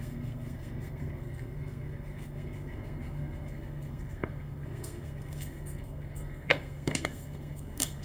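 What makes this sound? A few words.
marker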